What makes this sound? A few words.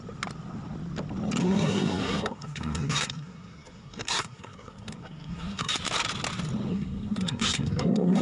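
hand tools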